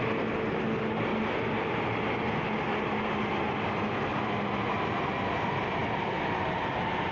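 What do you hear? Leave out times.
Athens Metro train running at speed through a tunnel, heard from inside the car: a steady loud rumble and rail noise.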